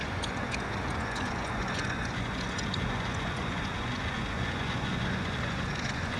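A steady noise, strongest in the low range, with short faint high chirps scattered through it from a large flock of birds flying in to roost.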